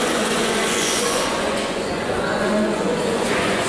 ESAD.CR, Portugal - ESAD.CR - Refeitório/Casa de Banho
Record with TASCAM DR-40.
Caldas da Rainha, Portugal, 27 February